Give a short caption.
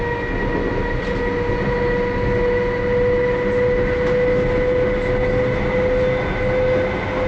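Inside a British Rail Class 319 electric multiple unit under way: wheels rumbling steadily on the track, with a whine from the DC traction motors and GTO thyristor control rising slowly in pitch as the train gathers speed. A few knocks come through the floor.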